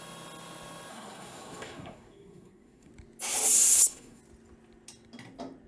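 Lathe running with a steady hum and whine that stops about one and a half seconds in. About a second later comes a short, loud hiss of compressed air from a blow nozzle aimed at the freshly spotted workpiece, then a few light clicks.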